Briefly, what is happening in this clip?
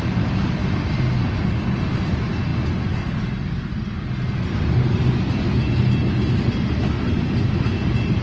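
Freight train passing.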